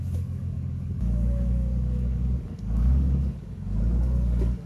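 Nissan Patrol's engine running under load as the SUV pushes through broken ice and water. The engine gets louder about a second in and drops back briefly twice.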